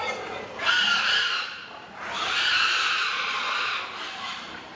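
Pigs squealing: a shorter squeal about half a second in and a longer, sustained squeal from about two and a half seconds in.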